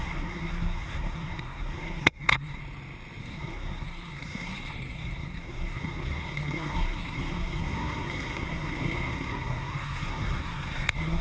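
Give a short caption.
Dirt bike engine (a Honda CRF450X four-stroke single) running under load over rough trail, its pitch rising and falling as the throttle opens and closes, with wind on the helmet-mounted microphone.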